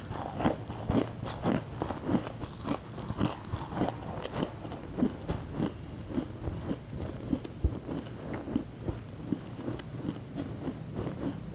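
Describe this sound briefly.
A person chewing a bitten-off mouthful of crunchy white khadi clay, described as smoky.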